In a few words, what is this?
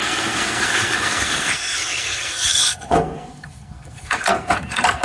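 water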